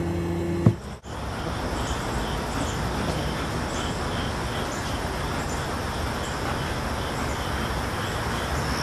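Outdoor ambience with a steady background hiss and an insect chirping in a regular pulse, roughly one or two chirps a second. A steady low hum cuts off suddenly about a second in, before the chirping starts.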